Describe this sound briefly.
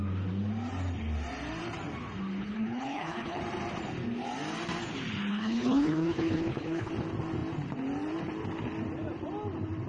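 Car engine revving hard again and again.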